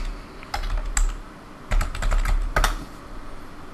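Keystrokes on a computer keyboard typing a file name: irregular key clicks, most of them bunched together about two to three seconds in.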